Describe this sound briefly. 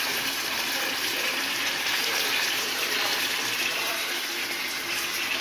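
Fish steaks sizzling as they fry in melted butter in a skillet.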